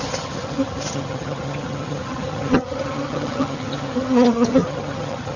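Honey bees buzzing around an open hive: a steady hum, with single bees flying close past now and then. Two sharp knocks break in, about two and a half seconds in and again about four and a half seconds in.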